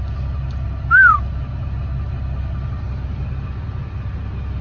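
A single short whistle about a second in, rising then falling in pitch, over the steady low hum of a car engine idling.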